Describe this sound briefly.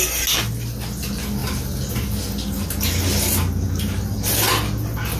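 Fork and spoon clinking and scraping against ceramic noodle bowls while eating noodle soup.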